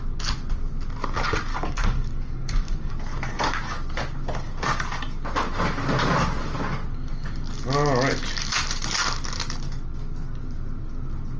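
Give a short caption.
Hockey card packs being torn open, their wrappers crinkling and rustling in irregular bursts as the cardboard box and packs are handled.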